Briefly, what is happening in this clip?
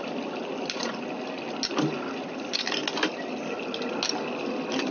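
Kitchen clatter: utensils clinking and knocking against pots and dishes over a running-water wash.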